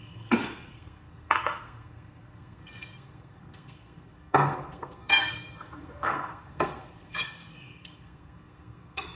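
Kitchenware knocking and clinking: a bowl set down and chopsticks striking a glass mixing bowl, about ten sharp strikes spread out, some of them ringing briefly.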